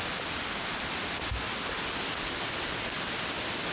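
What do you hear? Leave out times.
Steady rush of falling water from a nearby waterfall. A few soft low thumps come from walking along the trail.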